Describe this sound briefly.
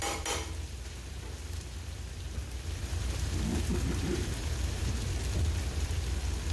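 Noodles, sausage and vegetables sizzling steadily on a flat-top griddle.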